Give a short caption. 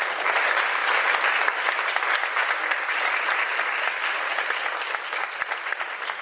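Audience applauding.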